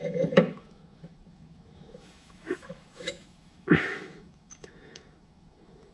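Metal lathe change gears being handled: a few light clinks and taps of a steel gear, with brief rubs and handling noise between them.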